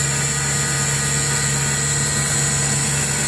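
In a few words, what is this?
diesel engine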